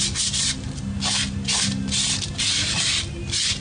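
Quick back-and-forth rubbing strokes of a piece of flimsy cardboard over dried patching plaster on a wall, about two to three scrapes a second, smoothing the patch.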